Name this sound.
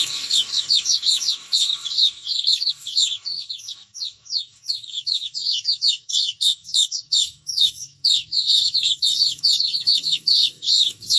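chicks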